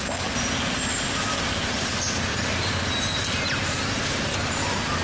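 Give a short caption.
Steady low hum with scattered high, quick chirps and squeaks from small animals.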